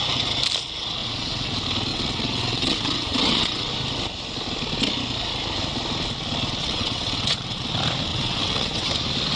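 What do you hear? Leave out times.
Off-road dirt bike engine running steadily under load as the bike rides a rough dirt trail, with scattered sharp knocks from the bike over the terrain.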